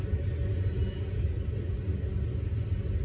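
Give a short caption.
A train running past with a steady low rumble and a faint steady hum, slowly growing a little louder.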